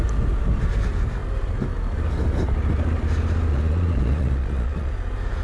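Yamaha Ténéré 700's parallel-twin engine running as the motorcycle rides along a dirt track, a steady low rumble that swells a little midway.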